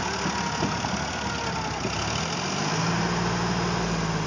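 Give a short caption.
Sonalika DI-50 tractor's diesel engine running steadily.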